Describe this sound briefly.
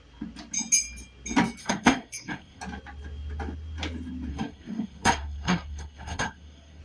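A screwdriver driving the screws of an electrical outlet cover plate.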